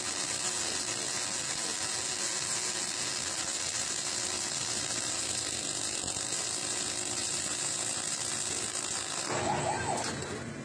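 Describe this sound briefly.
Arc of a robotic welding torch crackling steadily as it welds lettering onto a steel plate.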